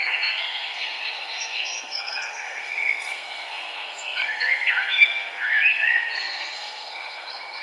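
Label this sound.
birds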